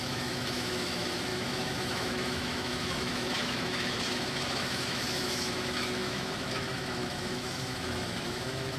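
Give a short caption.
Hitachi 670 LCH demolition excavator running steadily: a loud engine drone with a constant pitched hum.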